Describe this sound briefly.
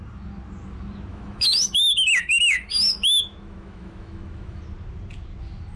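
Orange-headed thrush singing loud phrases of quick, repeated down-slurred whistles.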